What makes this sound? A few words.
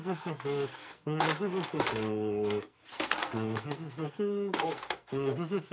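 human voice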